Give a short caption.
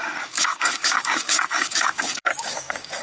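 Quick rhythmic scraping and crunching of a stone pestle (nora) rocked over a flat stone grinding slab (shil), grinding whole spices such as coriander and cumin by hand, in long runs of strokes. In a quieter stretch later on there is a brief steady high tone and a short rising sweep.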